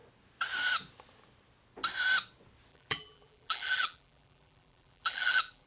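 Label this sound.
owl chick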